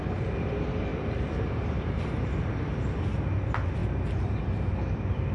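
Suzuki A100's two-stroke single-cylinder engine idling steadily, with one short click a little past halfway.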